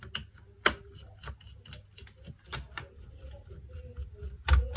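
Thin metal laptop heat shield being pressed and worked into place over the motherboard by hand, giving irregular light clicks and taps, with a sharp one about a second in and the loudest knocks just before the end.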